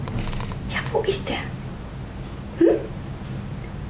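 A domestic cat's short meow that slides up in pitch, about three seconds in. A few brief, softer sounds come about a second in.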